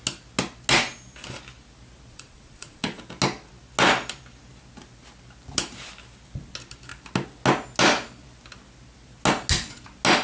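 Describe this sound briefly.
Sharp clicks and snaps of a hand tool working the keyboard rivets out of a MacBook Pro's aluminium top case.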